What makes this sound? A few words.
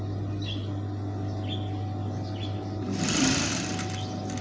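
sewing machine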